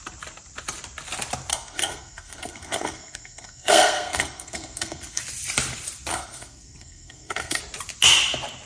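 Light rustling and clicking of plastic cash envelopes and paper bills being handled in a ring budget binder, with two sharper, louder clicks, about three and a half and eight seconds in.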